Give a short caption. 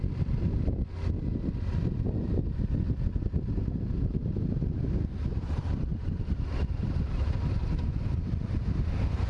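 Yamaha Super Ténéré 1200's parallel-twin engine running as the motorcycle rides through city traffic, with road and wind noise.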